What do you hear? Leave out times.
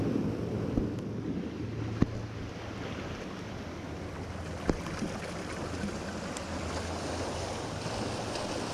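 Surf washing over the boulders of a rock jetty, with wind buffeting the microphone.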